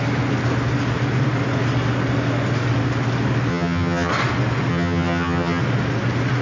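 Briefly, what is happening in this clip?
Sliced potatoes and onions frying in butter in a pan on a portable gas burner, over a steady low hum.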